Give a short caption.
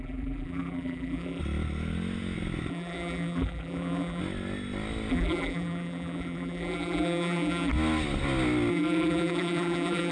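Pit bike engine revving up and falling back again and again as it is ridden along a dirt trail, heard from the rider's helmet.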